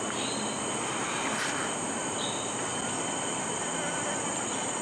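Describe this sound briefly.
Woodland insects droning steadily at a high pitch.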